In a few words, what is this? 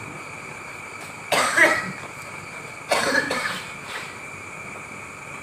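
cough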